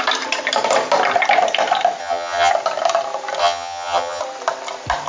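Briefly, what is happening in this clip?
Kefir pouring in a thick stream from a carton into a plastic measuring jug, splashing as the jug fills.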